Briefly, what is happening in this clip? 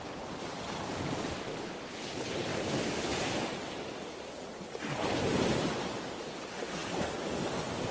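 Ocean surf washing onto a sandy beach in repeated swells, with wind gusting on the microphone in low rumbles.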